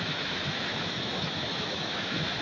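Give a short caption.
Swollen, muddy river rushing fast over rocks: a steady, even rush of water with no break.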